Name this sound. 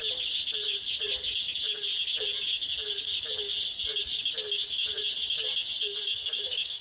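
frog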